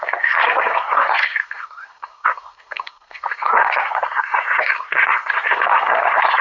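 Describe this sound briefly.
Double-bladed kayak paddle dipping and pulling through calm water.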